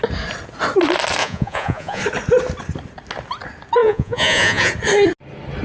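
Wooden Jenga blocks clicking and knocking lightly as a puppy noses and pulls at the tower, with bits of human voice and laughter, and a louder hissy burst about four seconds in.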